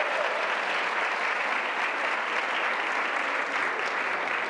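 Applause: an audience and the contestants on stage clapping steadily.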